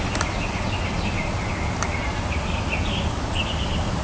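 Low background with faint, high, wavering chirps and a couple of soft, sharp clicks.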